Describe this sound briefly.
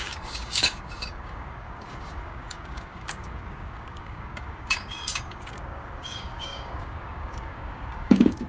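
Metal clinks and knocks of bolts, washers and a steel motor mount bracket being fitted to an LS engine block.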